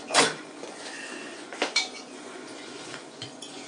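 Hard clicks and clatter from handling an electric wine opener's base and its parts at a wine bottle. There is one loud click about half a second in and two more just before the two-second mark, with faint squeaks between them. No motor is running.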